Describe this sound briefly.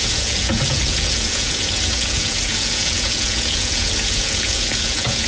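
Chapila fish shallow-frying in hot mustard oil in a pan: a steady sizzle with a few sharp pops of spitting oil.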